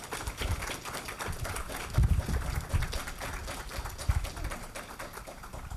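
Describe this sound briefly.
Audience applauding: many people clapping.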